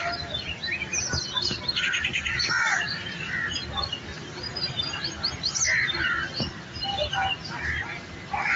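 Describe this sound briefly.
Birds calling, faint.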